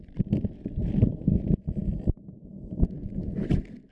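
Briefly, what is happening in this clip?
Handling noise from a camera on a foam flying wing as the wing is picked up and carried: the wing rubs and knocks against clothing, over a steady rumble.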